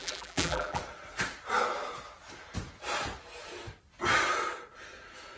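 A person breathing hard from exertion: a run of short, sharp breaths, the longest and loudest about four seconds in.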